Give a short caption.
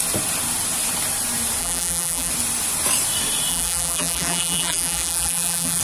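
Onion pakodi deep-frying in hot oil, a steady sizzle as the fritters fry until red and crisp. A metal ladle stirs them, giving a few light clicks.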